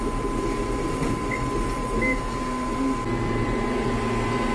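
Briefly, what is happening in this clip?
Anycubic Kobra S1 CoreXY 3D printer printing at high speed. Its stepper motors whine in short tones that keep changing pitch as the print head darts about, over a steady high hum.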